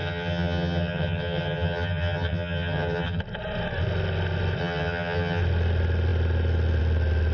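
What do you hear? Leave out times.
BMW R 1150 GS's air/oil-cooled boxer twin running under way, with wind and road noise.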